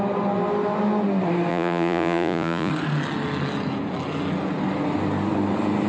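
Pre-war racing car's engine running at speed on a street circuit. Its note holds, then drops a little about one and a half to two and a half seconds in as the car goes by. A lower engine note comes up near the end.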